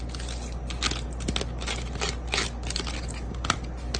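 Canned whole kernel corn sliding off a plastic strainer and falling into a saucepan of tomato broth and okra, pushed along by hand: irregular small clicks, scrapes and patters.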